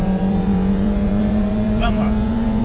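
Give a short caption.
Citroën Saxo Cup race car's engine heard from inside the cabin at speed on track.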